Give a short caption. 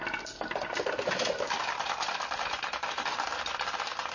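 Glass marbles rolling and rattling down grooved wooden wave-slope tracks, with continual clicks as they knock against each other and the wood.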